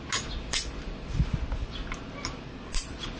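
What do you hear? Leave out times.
Plastic and metal clicks and light clatter as an Intel Laminar RM1 stock cooler is set onto a motherboard.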